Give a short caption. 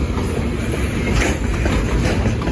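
Freight train's covered hopper cars rolling past, a steady rumble of wheels on rail with clickety-clack over the rail joints. Brief high-pitched wheel squeals come a few times.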